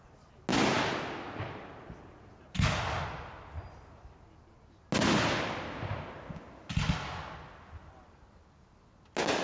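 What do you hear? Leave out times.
Aerial firework shells bursting.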